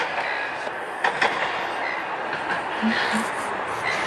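Melbourne C1-class tram running along its rails, a steady rolling noise with a few sharp clicks in the first second and a half.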